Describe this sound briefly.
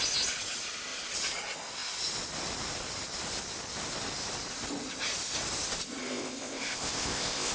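Compressed-air blow gun hissing steadily as it blasts dirt off a small engine's flywheel fan. The hiss starts suddenly at the outset and keeps going without a break.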